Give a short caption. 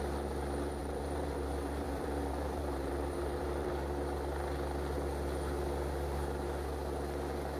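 Air force helicopter flying low overhead on its approach to land. Its rotor and turbine engines give a loud, steady sound with a deep low throb.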